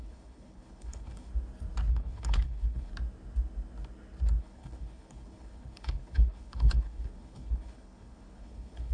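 Computer keyboard keystrokes and clicks at an irregular, scattered pace, over low thuds.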